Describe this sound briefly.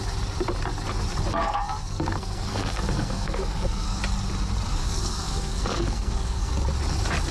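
TOMRA reverse vending machine running with a steady hum while empty plastic bottles are pushed one by one into its intake, with irregular clicks, knocks and crinkles of plastic as each bottle goes in.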